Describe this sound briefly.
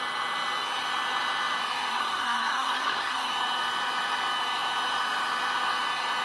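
Electric heat gun blowing hot air over a fresh epoxy resin pour: a steady rush of air with a motor whine.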